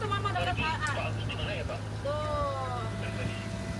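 Indistinct voices talking over a steady low hum, like an idling vehicle engine. One voice draws out a long, held sound in the second half.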